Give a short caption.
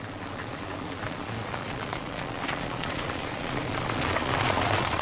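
A car rolling slowly over a gravel lane, its tyres crunching and crackling on the stones.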